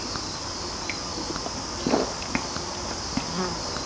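Sips being taken from a small plastic bottle: faint swallowing, with a few small clicks and a soft gulp about two seconds in, over a steady, faint, high-pitched drone.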